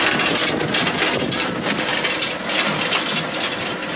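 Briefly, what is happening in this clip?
Green compact tractor with front loader running steadily, its engine note shifting a couple of times as it works.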